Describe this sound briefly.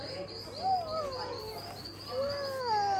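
A young child's drawn-out, wavering wail.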